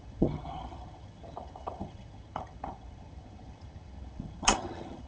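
Small metal clicks and knocks of a screwdriver and pick tool prying at a spring retaining clip on a lawnmower wheel axle, with one sharper, louder click near the end.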